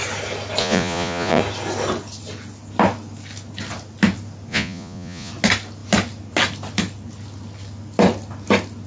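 Fork clicking and scraping against a serving tray while mixing food: irregular short, sharp clicks, about one or two a second.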